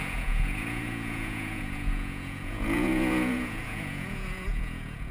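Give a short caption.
Husqvarna 250 TC motocross bike engine revving hard up through the gears and backing off, again and again, as the bike accelerates down straights and slows into turns, heard from the rider's helmet camera.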